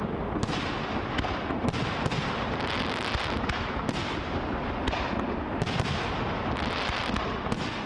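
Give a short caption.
Professional aerial fireworks display: shells bursting in quick succession, a dense, continuous run of bangs and reports that overlap one another with hardly a pause.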